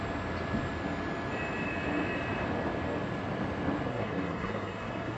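Steady outdoor rumbling noise with hiss. A faint thin whine runs through it, and a second brief whine comes in about one and a half seconds in.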